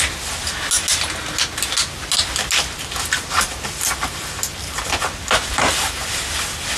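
Irregular clicks and clinks of a metal belt buckle being fastened and adjusted on a belt, the loudest near the end.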